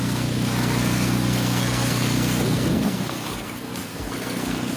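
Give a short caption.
Small motorboat's engine running steadily under way.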